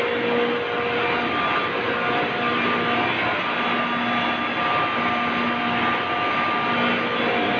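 Large Mycom and Sabroe reciprocating refrigeration compressors running in an ice plant machine room: a loud, steady mechanical din with several humming tones that fade in and out.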